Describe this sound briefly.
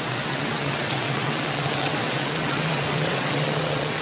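Steady low hum and rumble of background traffic.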